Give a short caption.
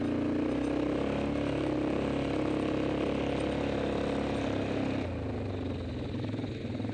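Single-cylinder four-stroke ATV engine running while riding along a dirt trail.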